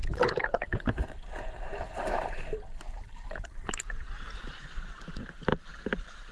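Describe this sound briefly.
Sea water heard through a camera held underwater: a muffled wash with many scattered sharp clicks and knocks.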